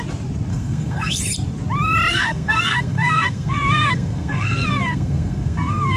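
Baby macaque crying: a string of about ten short, high cooing calls, each rising then falling in pitch, one or two a second. These are the distress cries of an infant left without its mother.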